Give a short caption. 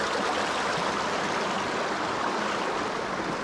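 Fast river current rushing over boulders and through pocket water, a steady, even rushing sound close to the microphone.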